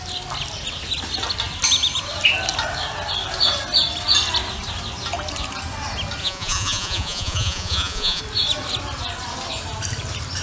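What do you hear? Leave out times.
A brood of domestic ducklings peeping, with rapid runs of short high chirps that rise in a few louder bursts.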